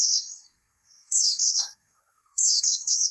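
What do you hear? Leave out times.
White-eye (pleci) singing non-stop.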